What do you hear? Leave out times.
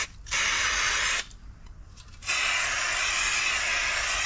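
Inverted marking-paint aerosol can hissing in two bursts as orange lines are sprayed onto the ground.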